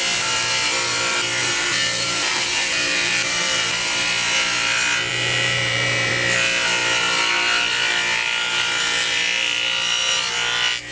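Table saw running a Harbor Freight stack dado set, cutting a groove in plywood as the piece is fed along the fence: a steady blade whine over the noise of the cut. It breaks off with a thump near the end.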